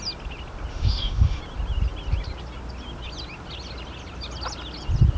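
Many birds calling at once: a dense, steady twitter of short, high chirps. A few low thumps sound under it, the loudest about five seconds in.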